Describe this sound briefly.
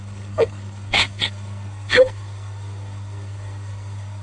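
A woman's short hiccuping sobs.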